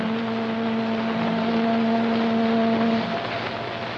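A single long horn blast over a steady hiss, held at one pitch for about three seconds and then stopping.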